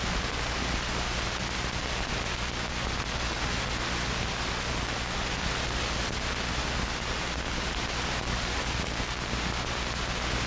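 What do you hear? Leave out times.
Steady hiss and crackle of an old film soundtrack.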